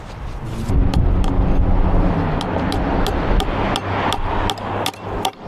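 Claw hammer nailing a metal fence bracket onto a wooden fence post. Sharp, ringing strikes: two about a second in, then a steady run of about three a second.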